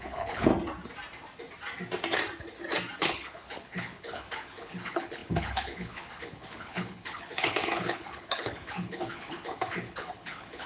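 An 1820 Black Forest wood-plate clock movement ticking, mixed with small knocks and clicks of handling as the hands are moved round the dial.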